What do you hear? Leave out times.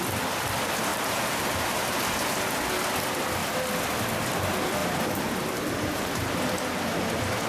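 Hail and rain pelting down steadily on a wooden deck and a gas grill, a dense hiss of small impacts.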